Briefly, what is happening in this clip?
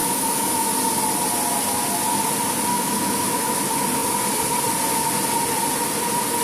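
Vacuum cleaner running steadily: a constant whine over a hiss.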